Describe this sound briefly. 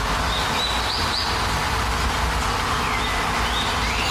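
Forest ambience.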